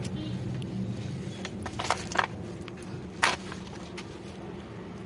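A few soft clicks and taps, the clearest about three and a half seconds in, as wooden sticks are worked out of boiled soya chap rolls in a plastic bowl, over a steady low hum.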